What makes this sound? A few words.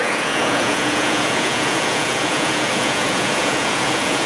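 blender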